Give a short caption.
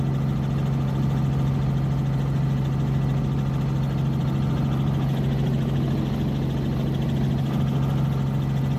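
Steady, loud drone of a small helicopter's engine and rotor heard from inside the cabin, a deep hum holding one pitch throughout.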